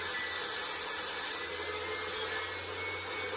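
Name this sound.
table saw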